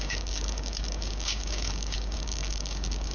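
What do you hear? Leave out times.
Close-up eating sounds: mouth noises of chewing rice and chicken curry eaten by hand, with sharp crunches of crisp papad.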